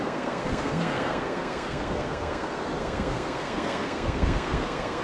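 Moving creek water rushing and lapping around a kayak, with wind buffeting the action-camera microphone; a few low thumps about four seconds in.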